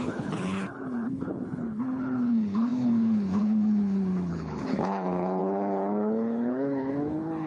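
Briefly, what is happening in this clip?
Rally cars driven flat out on a tarmac stage: engines revving hard, the pitch climbing with each gear and dropping sharply on lifts and downshifts, in several passages that change abruptly.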